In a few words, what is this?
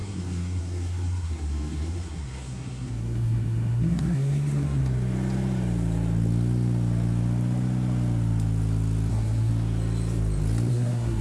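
truck engine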